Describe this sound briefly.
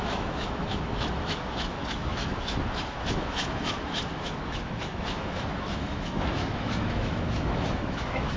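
Steady street traffic at a busy signalized intersection.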